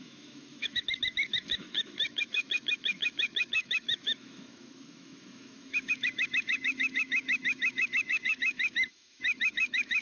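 Osprey giving long runs of rapid, high, piercing chirps, about eight a second: a fledgling's food-begging call. Two long runs are followed by a short burst near the end, over a steady low hum.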